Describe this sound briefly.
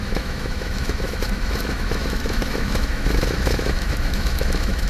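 Wind rushing and buffeting over the camera's microphone on a motorcycle riding at highway speed in the rain, with the engine running underneath.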